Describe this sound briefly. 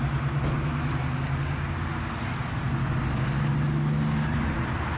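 Motor vehicle traffic noise.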